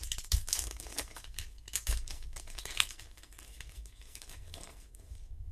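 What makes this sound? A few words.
card pack wrapper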